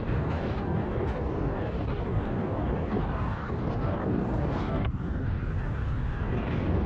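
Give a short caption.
Wind buffeting a GoPro's microphone while riding a Dualtron Thunder electric scooter.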